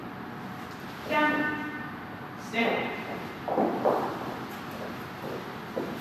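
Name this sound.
man's voice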